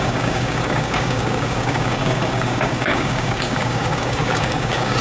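Ramen boiling in stainless pots: a faint steady bubbling hiss with scattered small ticks, and a light clink of wooden chopsticks against the pot right at the start.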